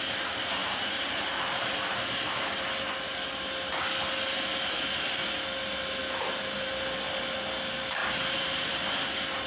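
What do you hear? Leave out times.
Canister vacuum cleaner running steadily as its wand is worked over a tiled floor, with a few sharp clicks and knocks along the way.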